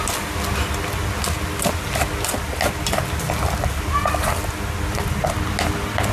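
A utensil stirring and turning over freshly cooked rice in an aluminium pot, with many irregular light clicks and taps against the pot.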